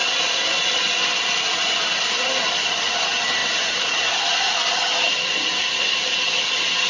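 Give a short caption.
Large band saw running and cutting through a block of timber.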